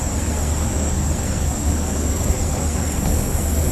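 Crickets and other insects chirring in a steady, continuous high-pitched chorus, over a steady low hum.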